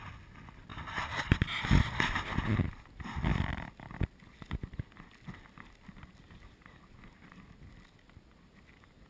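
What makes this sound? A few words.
microphone rumble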